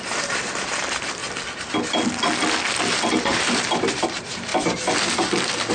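Soft rustling and scattered light clicks of handling: plastic-gloved hands working a waxed wooden walking stick.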